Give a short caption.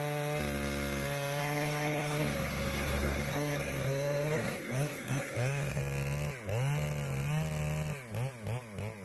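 Two-stroke chainsaw running at high speed and cutting wood. Its engine note holds steady for long stretches.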